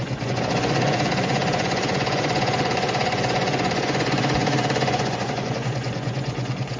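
Kohler WZ semi-industrial sewing machine running steadily at speed, sewing a narrow zigzag stitch, its mechanism making a fast, even clatter. It runs a little quieter for a couple of seconds past the middle, then picks up again near the end.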